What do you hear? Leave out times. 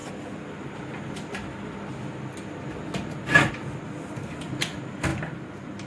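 Aluminium sliding window being handled and pushed shut: a few knocks and clicks from the metal frame.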